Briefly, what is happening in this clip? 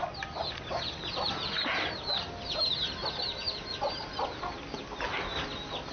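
Chickens clucking, with many short, high chirps running through it.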